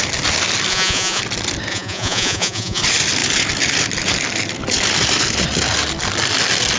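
Paper and aluminium foil crinkling and rustling, handled without pause, as they are folded around a meatloaf.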